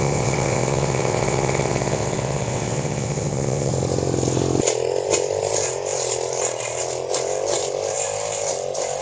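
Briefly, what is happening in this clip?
Backpack brush cutter's small petrol engine running at cutting speed while its metal blade mows through grass and weeds.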